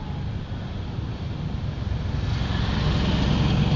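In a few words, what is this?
vehicle engine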